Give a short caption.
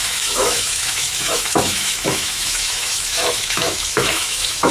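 Sliced meat sizzling hard in hot oil in a frying pan, with a wooden spatula scraping and knocking against the pan as it is stirred.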